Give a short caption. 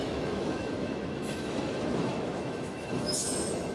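Freight train of enclosed autorack cars rolling past: a steady noise of steel wheels on the rails.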